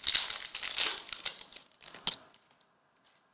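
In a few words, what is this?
pack wrapper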